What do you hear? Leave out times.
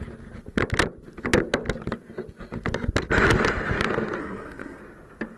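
Handling noise from an action camera being fixed in place: fingers knocking, clicking and rubbing on the camera housing.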